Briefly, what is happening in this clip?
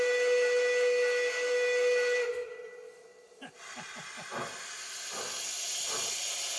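Sound decoder of a KM1 model BR 05 steam locomotive, played through its speakers.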